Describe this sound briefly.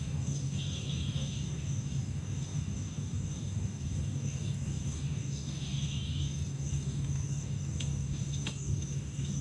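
Outdoor ambience of insects trilling steadily.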